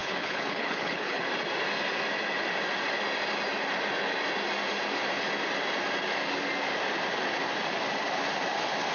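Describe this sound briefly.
Freight cars of a long Florida East Coast Railway train, mostly tank cars, rolling past at steady speed: a continuous clatter and rumble of steel wheels over the rail joints, with a faint, steady high wheel squeal.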